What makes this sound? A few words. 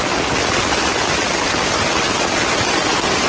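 rain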